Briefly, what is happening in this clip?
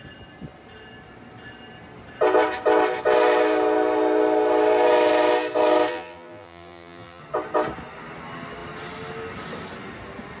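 Amtrak passenger train rolling past at close range, its cars' wheels giving a steady high ringing that pulses regularly.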